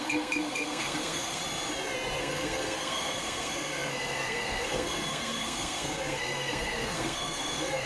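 A Milwaukee Super Hawg cordless right-angle drill boring upward through a wooden wall top plate with a bit on an extension. The motor whines steadily under load, and its pitch dips and recovers a few times as the bit bites into the wood.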